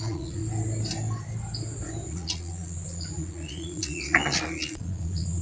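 Small birds chirping over and over above a steady low hum, with a few light clicks and a brief rasping noise about four and a half seconds in.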